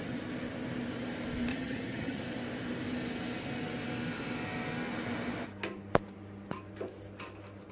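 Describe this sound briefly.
Silicone spatula stirring and scraping a chocolate frosting mixture in a bowl, a dense steady scraping over a low hum.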